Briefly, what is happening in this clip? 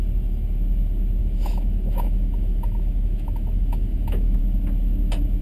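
A low rumble with a few faint clicks.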